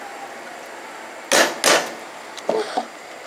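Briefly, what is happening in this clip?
Pot of hot water on a stove, bubbling faintly with scattered small pops.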